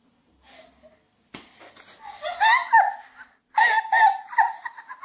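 High-pitched giggling laughter in short repeated bursts, starting about a second in after a quiet opening.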